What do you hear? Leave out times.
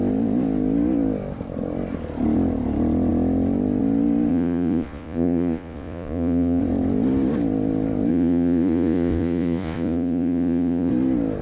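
300 cc two-stroke enduro motorcycle engine revving up and down under changing throttle while climbing a rough dirt trail.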